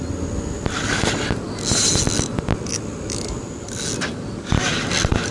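Handling of a fishing rod and spinning reel: scattered sharp clicks and brief rustles, with a close pair of louder clicks near the end.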